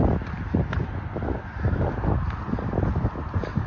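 Footsteps on concrete pavement at a walking pace, about two a second, with wind rumbling on the microphone.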